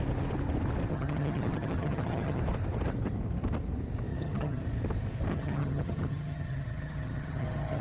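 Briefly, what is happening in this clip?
ATV engine running steadily at cruising speed, with wind rushing over the microphone and the rumble of tyres on gravel.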